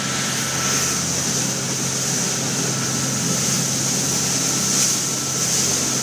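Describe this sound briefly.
Motorboat running at speed through rough water: a steady engine drone under the rush of the wake and spray, with wind buffeting the microphone.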